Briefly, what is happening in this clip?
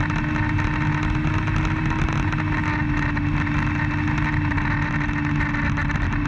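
Open-wheel race car's engine heard on board at racing speed, over a steady rush of wind and road noise.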